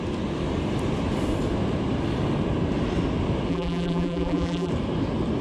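Steady, even roar of breaking ocean surf and wind on the open beach, with no distinct events.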